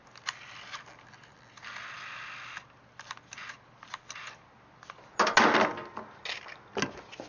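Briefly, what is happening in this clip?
Plastic clicks and knocks from handling a rotary-dial telephone as its handset is lifted off the base and turned in the hand.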